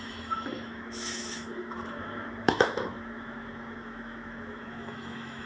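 Items being put into a refrigerator: a brief rustle, then two sharp knocks close together about two and a half seconds in, over a steady hum.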